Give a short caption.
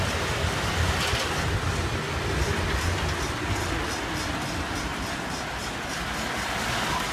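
Lionel toy trains running on three-rail track: a steady rumble and hiss of wheels and motors, with faint rhythmic clicking.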